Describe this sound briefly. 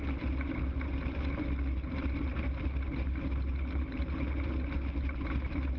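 Steady wind rush and low buffeting on an open ultralight gliding with its engine shut off and its propeller stopped. The airflow is the only sound, loud and unbroken.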